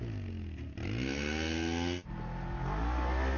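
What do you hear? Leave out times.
Side-by-side UTV engines revving in repeated surges as they crawl up a rocky ledge, the pitch rising and falling with the throttle. The sound breaks off abruptly several times and picks up again.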